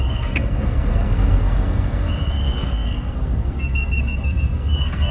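Steady low rumble of street traffic, with a thin high whistling tone that comes and goes in short stretches over it.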